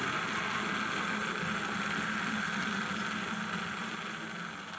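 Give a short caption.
Märklin 37000 H0 model of a DB class 212 diesel locomotive running along the track, a steady mechanical running sound.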